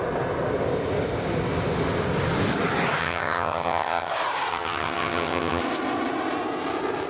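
Twin-engine F/A-18 Hornet fighter jet on its take-off run and climb-out, its engines running with a loud, steady roar. About three seconds in, it passes close by and its whine falls steeply in pitch as it goes away.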